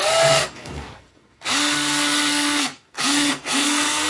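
Cordless drill boring pilot holes through a wooden cleat for 2-inch screws. The motor whines in four short runs that start and stop abruptly: one rising in pitch and cutting off under a second in, then a long run, a brief one and another long one.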